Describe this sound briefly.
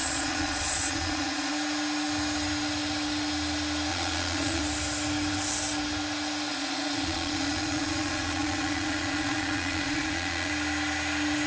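CNC router spindle running steadily with a single steady whine while it cuts a sheet.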